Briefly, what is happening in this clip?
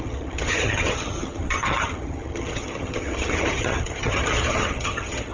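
Kitchen handling sounds around a pot: scattered sharp clicks and knocks at irregular intervals, a few of them louder, over a steady low hum and hiss.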